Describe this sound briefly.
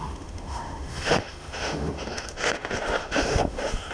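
Handling noise from working a jigging rod and reel under load: scattered clicks and scrapes.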